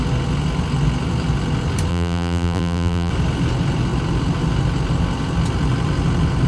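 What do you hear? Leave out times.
Steady low diesel engine drone heard from inside a truck cab.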